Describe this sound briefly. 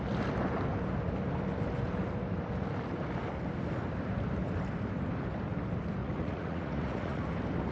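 Wind buffeting the microphone over the wash of waves, with a steady low drone from the passing cargo ship's engine underneath. The noise swells softly a few times.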